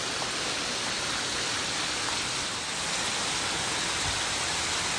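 A steady, even rushing hiss.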